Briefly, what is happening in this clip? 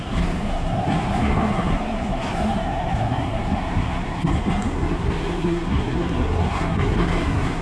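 JR Central 313 series electric train heard from inside the passenger car, accelerating: the traction motors' whine rises steadily in pitch over a low running rumble, with a few sharp clacks of the wheels over rail joints.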